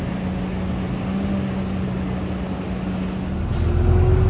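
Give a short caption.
Steady hum of idling diesel buses.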